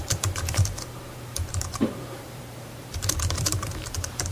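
Typing on a computer keyboard: a fast run of keystrokes, a pause of about two seconds, then another quick run of keystrokes near the end.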